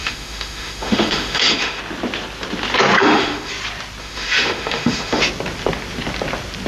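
A series of knocks and clattering handling sounds, like objects being moved about. A faint click comes under half a second in, sharp knocks follow about one and a half and three seconds in, and smaller clatters run through the second half.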